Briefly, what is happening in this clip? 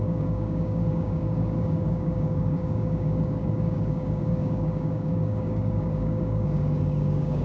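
Hitachi Sumitomo dredging crane's diesel engine and hydraulics running steadily under load, with a steady whine over the engine drone, as the bucket is worked from the joysticks.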